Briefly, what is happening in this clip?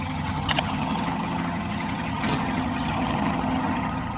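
A Boss Hoss motorcycle's V8 engine, just started, idling with an even lumpy pulse.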